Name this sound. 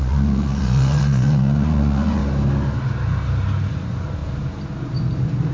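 car engine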